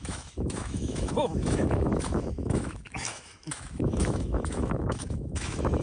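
Footsteps on lake ice, irregular steps, with wind buffeting the microphone.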